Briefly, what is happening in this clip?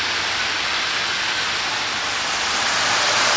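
Traffic on a wet city street in the rain.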